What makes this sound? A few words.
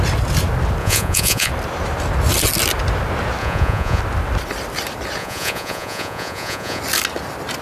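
knife on wood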